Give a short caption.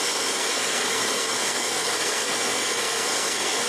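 Dumore toolpost grinder running steadily, its wheel grinding the taper of a hardened lathe center turning in the lathe: a steady high-speed whine over a grinding hiss.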